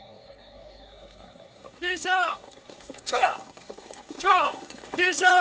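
Horses approaching, with riders giving short, sharp shouts in quick succession from about one and a half seconds in, some in pairs, roughly one a second.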